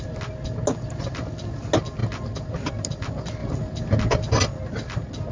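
Metal fork clinking and scraping against a frying pan as chicken wings are turned in it: sharp separate clicks about a second apart, then a few closer together later on.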